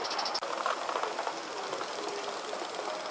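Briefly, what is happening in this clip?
Model trains running on metal track, with a rapid clicking of wheels over the rail joints over a steady running noise.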